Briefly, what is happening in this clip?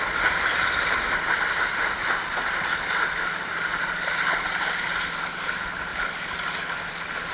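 Water rushing and splashing steadily along a Fanatic Ultra Cat longboard windsurf board's hull as it sails, with wind on the microphone.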